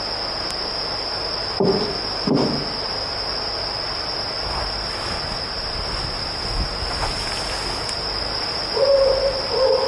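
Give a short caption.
Night ambience of crickets chirping steadily.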